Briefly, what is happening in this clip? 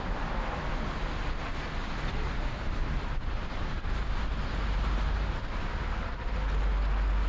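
Steady city road-traffic noise heard from a bicycle on the move.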